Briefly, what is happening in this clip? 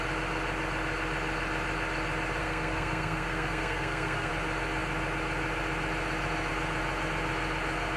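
Heavy machine's diesel engine idling steadily, heard from inside the cab as an even hum with no change in speed.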